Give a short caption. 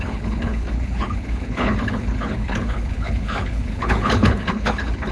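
Hitachi hydraulic excavator at work: its diesel engine runs steadily while the steel bucket scrapes and knocks through earth and broken concrete rubble, giving many sharp clatters of stone.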